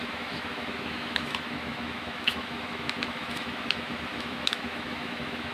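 Eating sounds: a scatter of short clicks from a plastic spoon on a plate and from chewing, about eight in all, over a steady low hum.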